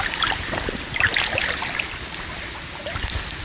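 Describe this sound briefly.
Shallow stream water trickling steadily over stones.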